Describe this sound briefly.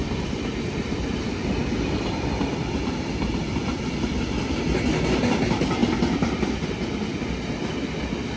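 A train passing through a station without stopping.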